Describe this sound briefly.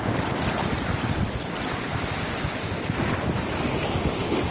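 Wind buffeting the microphone over the steady wash of small waves breaking and running across shallow water against a rocky shore.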